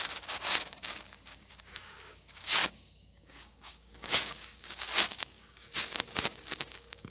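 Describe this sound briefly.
Handling noise on a phone's microphone.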